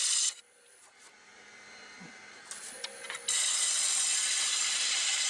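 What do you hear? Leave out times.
Gouge cutting the underside of a walnut bowl spinning on a wood lathe: a loud, steady hiss of shavings peeling off. It comes in several passes, broken by three short pauses where the tool comes off the wood and only the lathe's quieter running is left.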